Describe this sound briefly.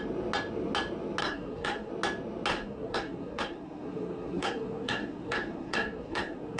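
Hand-hammer blows on red-hot steel on an anvil, fullering the blade bevels with a cross-peen hammer.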